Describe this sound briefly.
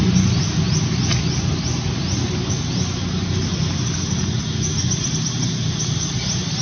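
Outdoor ambience: a steady low rumble, with a bird's short, high chirps falling in pitch, repeating in small clusters.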